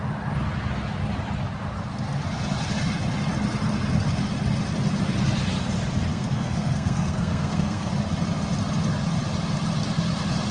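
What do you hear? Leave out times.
Diesel engines of a tractor pulling a grain trailer and a Claas combine harvester running steadily as they work the field, a constant low hum under a broad machine din.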